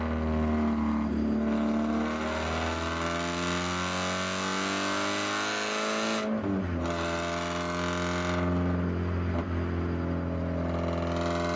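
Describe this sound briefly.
Race car engine heard from inside the cabin at speed, its revs climbing and dropping as the driver works through the gears, with bursts of hiss.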